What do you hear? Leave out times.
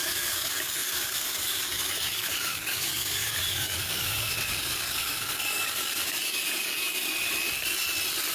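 Small corded electric rotary tool with a thin disc attachment running at high speed against carved wood. It makes a continuous high whine over a gritty hiss, and the pitch dips and rises again and again as the disc bites into the surface and is eased off.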